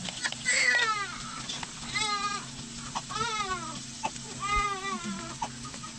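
A baby crying in four short cries, each rising then falling in pitch, the first, about a second in, the loudest.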